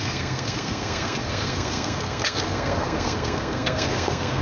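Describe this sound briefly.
Egg omelette sizzling on a flat-top steel griddle with a steady hiss, while a metal spatula scrapes and taps against the griddle a few times.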